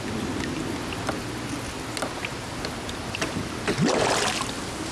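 A hooked spotted bass splashing and thrashing at the water's surface about four seconds in, with a few faint clicks before it.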